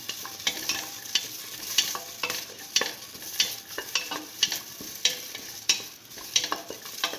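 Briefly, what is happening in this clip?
Onion, tomato and green chili sizzling in hot oil in a steel pan while being stirred, the utensil scraping and clinking rapidly against the metal.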